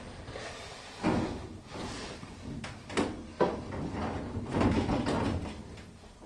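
Gloved hands handling an axe head inside a sandblasting cabinet: irregular knocks of the metal head on the steel mesh grate and scraping and rustling of the cabinet's gloves, with two sharp knocks a little past halfway.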